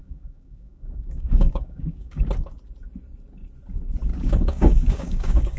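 Inside the cabin of a Perodua Kembara 4x4 crawling over a muddy, rutted dirt track. A deep rumble from the body, suspension and tyres runs throughout. It jolts louder about one and a half seconds in and again a second later, then grows into a longer, louder stretch of rumble and hiss near the end.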